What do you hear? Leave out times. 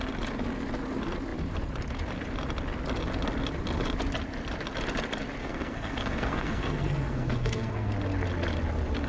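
Mountain bike descending a dirt and gravel trail: a steady rush of wind on the microphone with low rumble, and tyres crunching over loose dirt with small rattles and clicks from the bike.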